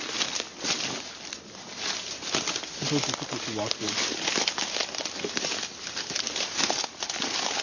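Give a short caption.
Dry winter brush and twigs rustling and crackling as people push through on foot: a continuous run of crunches and small snaps.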